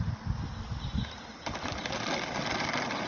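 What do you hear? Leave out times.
12-volt battery-powered ride-on toy ATV driving past.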